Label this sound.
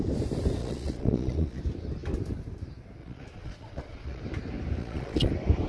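wind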